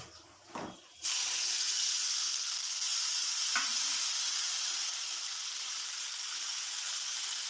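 Chopped leafy greens frying in hot oil in a kadai, making a steady loud sizzle as a spatula stirs them. The sizzling starts suddenly about a second in, and there is a single light click partway through.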